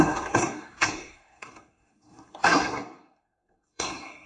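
Stainless-steel mixing bowl knocking and clanking against the table as maida dough is pushed and kneaded in it by hand, each knock ringing briefly; about five knocks at uneven intervals.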